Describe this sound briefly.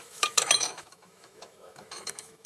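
Scattered clinks and knocks of hand tools on a van's rear brake caliper.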